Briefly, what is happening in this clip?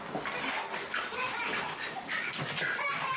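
A baby laughing in repeated short bursts of high-pitched laughter.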